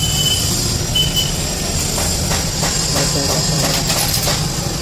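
Steel gearbox parts of a Mahindra Bolero NGT 520 transmission clicking and clinking against each other as a synchronizer and gear are worked onto the mainshaft by hand. There is one click at the start, then a cluster of short ringing clinks from about two to four and a half seconds in, over a steady low hum.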